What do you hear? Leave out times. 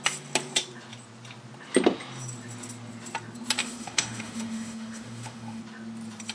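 Irregular small clicks and taps of a screwdriver and small parts being handled while a screw is worked into an airsoft Hi-Capa gas magazine.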